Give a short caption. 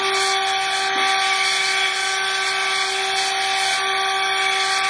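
Machining spindle on a parallel-kinematic robot cutting a workpiece: a constant whine with overtones over a steady hiss of cutting.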